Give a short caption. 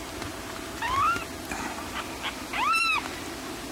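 Young kittens mewing: about five short, high-pitched mews that rise and fall in pitch.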